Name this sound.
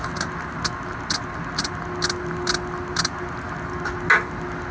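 metal tool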